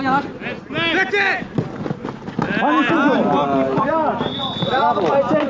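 Men's voices calling out across a football pitch, with two sharp thuds of a football being kicked, about one and a half and two and a half seconds in, and a short, steady high whistle near the end.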